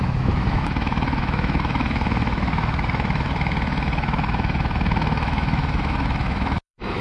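Helicopter engine and rotor running steadily, a loud, dense low rumble. The sound cuts out completely for a moment near the end.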